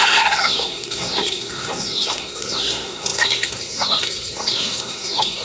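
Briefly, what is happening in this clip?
Domestic hens clucking.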